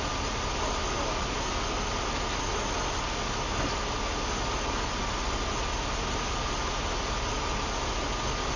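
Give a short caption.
Truck engine idling steadily, with a faint steady whine over it.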